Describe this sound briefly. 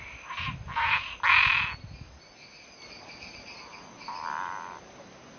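Male Boana multifasciata tree frog calling in short, irregular series of notes, moving into its territorial call, the call a male gives when a rival male is close. Dendropsophus minutus frogs call in the background over a steady high-pitched whine.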